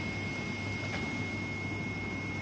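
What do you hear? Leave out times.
Rubber extrusion production line machinery running steadily.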